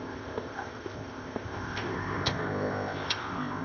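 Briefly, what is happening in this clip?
Sound recording played back through the room's speaker: a low steady hum over a hiss, with a few light clicks.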